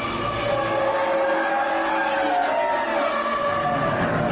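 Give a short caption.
Formula 1 V10 engines running at very high revs in TV race footage: a high-pitched, pitched engine note.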